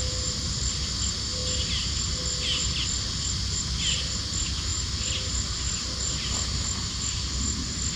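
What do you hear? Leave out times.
Steady outdoor insect chorus, cricket-like, with a high, rapidly pulsing trill over a low background rumble; short faint chirps come and go throughout.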